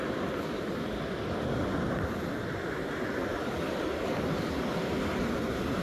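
Wind buffeting the microphone over the steady rush of breaking surf.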